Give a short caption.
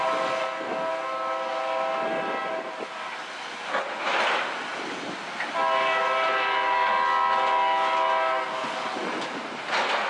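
Locomotive air horn on the lead unit, BNSF 1691, an EMD SD40-2, sounding a series of long blasts with shorter ones between: the warning sequence for a grade crossing as the train approaches.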